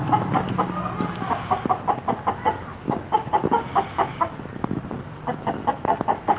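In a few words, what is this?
chicken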